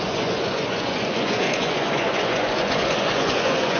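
Model steam locomotive and tender running along layout track close by: a steady mechanical whirring rattle of motor, gearing and wheels on rail, with a few faint clicks, a little louder from about a second in as it passes.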